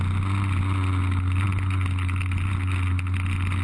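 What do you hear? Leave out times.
Two-stroke Lambretta RB20 scooter engine under way.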